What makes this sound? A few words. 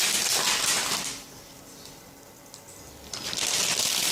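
plastic bag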